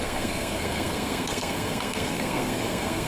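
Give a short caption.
A steady hiss with about six light clicks of a spoon against a plastic bowl as bread is turned in beaten egg.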